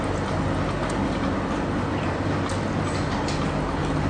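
A steady low hum under faint, scattered clicks and rustles of fingers picking at fish on a banana leaf.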